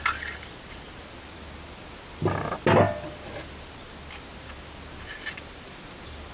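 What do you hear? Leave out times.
Metal hand tools and engine parts being picked up and set down on a wooden workbench: scattered clinks and knocks.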